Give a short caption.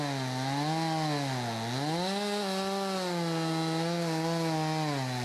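Two-stroke chainsaw cutting through a fallen alder log.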